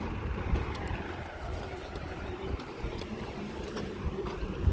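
Roadside outdoor noise: a vehicle passing, with a faint falling pitch in the first couple of seconds, over an uneven low rumble of wind on the microphone.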